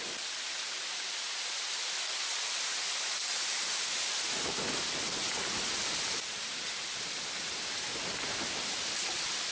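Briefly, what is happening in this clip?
Two short runs of rapid chirping calls over quiet background.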